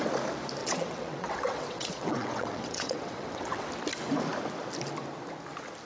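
Sea kayak paddled inside a sea cave: irregular paddle splashes with water lapping and dripping around the hull.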